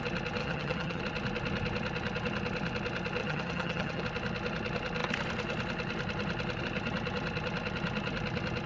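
Small outboard motor on a skiff running steadily at trolling speed, with an even, fast-firing drone that holds at one pitch.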